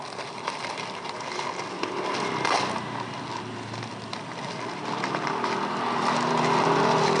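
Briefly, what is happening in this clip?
Packaging being handled and unwrapped by hand: a plastic mailer bag and brown paper wrapping crinkling and rustling, with scattered sharp crackles.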